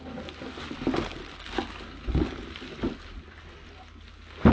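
Plastic wrapping rustling and a cardboard box scraping as a bagged bread machine is lifted out of its box, with a few soft knocks and one short, louder thump near the end.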